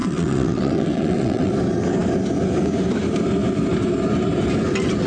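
A loud, steady low rumble, with a few light clinks of steel dishes over it.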